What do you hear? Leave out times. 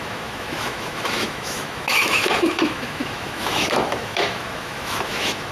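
A dog nosing and scratching at carpet in a corner while hiding his bone, with irregular short scuffs, snuffles and knocks.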